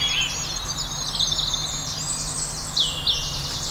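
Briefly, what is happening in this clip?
A dense chorus of many birds chirping and chattering over one another.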